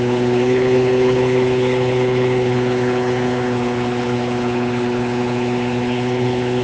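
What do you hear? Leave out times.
Electric motor and propeller of a foam delta-wing RC plane running at steady high throttle, a constant whine, while it hangs nose-up on its propeller in a hover.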